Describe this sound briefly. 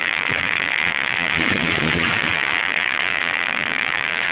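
Hailstorm: hail and heavy rain pelting wet pavement, a dense steady hiss flecked with sharp ticks of hailstones.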